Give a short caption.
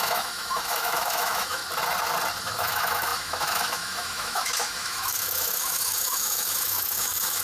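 An 80-grit abrasive flap disc, held in the hand, scraping back and forth over a glossy 3D-printed PLA hub, a rough rasping with many small clicks, scuffing the plastic so that cast polyurethane will bond to it. A 3D printer's motors whir steadily underneath.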